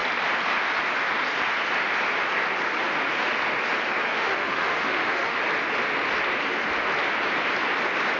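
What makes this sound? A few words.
applause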